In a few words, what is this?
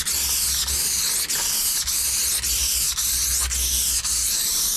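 spray can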